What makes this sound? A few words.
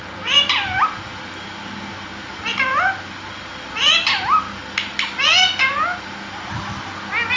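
parakeet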